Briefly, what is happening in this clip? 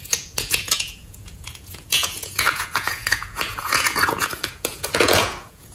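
Hands squeezing and pulling sticky slime out of plastic toy-shaped containers.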